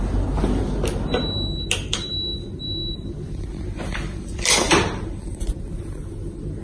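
Low rumbling handling noise with a few faint sharp clicks and a thin, high steady tone lasting about two seconds, then a louder sharp click about four and a half seconds in.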